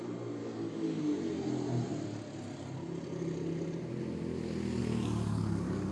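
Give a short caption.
Motorcycle engine running hard and revving.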